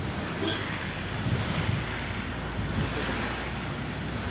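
Car moving on a wet road, heard from inside the car: a steady rushing of tyres and wind noise over a low rumble.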